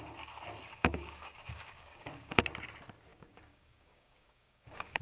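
Handling noise as a handheld camera is pushed among artificial plants in a gecko enclosure: rustling with a few sharp knocks, the loudest about two seconds in. It goes quiet for about a second, then more clicks come near the end.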